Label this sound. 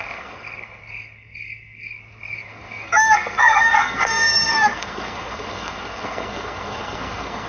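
rooster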